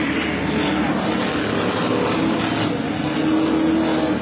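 A pack of stock cars racing on an oval short track, several engines running hard together. The sound swells twice as cars go by.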